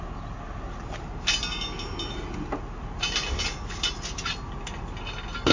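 Metal charcoal chimney starter full of briquettes being handled on a grill grate: scattered clinks and rattles of thin sheet steel and charcoal, in a couple of short clusters and one sharper knock near the end.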